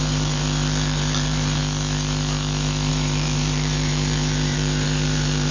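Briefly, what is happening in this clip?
Steady electrical hum with hiss, and a few faint ticks.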